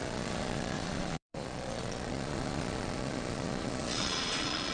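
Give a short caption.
New York City subway train standing at the platform: several short bursts of compressed air hissing from its brakes and door gear over a steady rumble.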